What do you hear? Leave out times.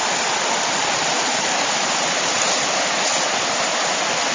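Whitewater of a small river rushing over rock ledges and boulders in a short cascade: a steady, unbroken rush.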